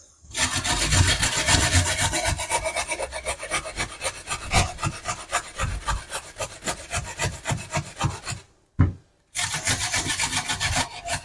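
A carrot being grated on a metal box grater: a quick run of rasping strokes that stops for about a second two-thirds of the way through, then starts again.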